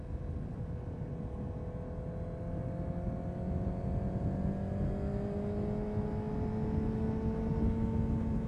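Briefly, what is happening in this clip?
The inline-four engine of a 2000 Honda CBR929RR Fireblade, breathing through an Erion full racing exhaust, running under way at moderate, fairly steady revs. Its pitch dips and climbs again a few times.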